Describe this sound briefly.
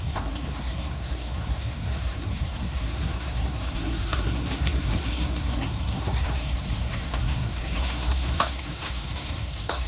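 Food sizzling as it is stir-fried in a wok over a gas burner, with a metal ladle clinking and scraping against the wok many times along the way.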